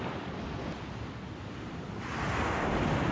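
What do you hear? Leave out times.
Sea surf breaking and washing onto the shore, swelling up and dying back in surges, with wind blowing on the microphone.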